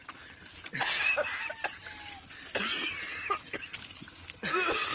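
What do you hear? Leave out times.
A rider's voice in four short bursts of coughing and wordless vocal sounds, over a steady low rumble of wind and road noise on the microphone.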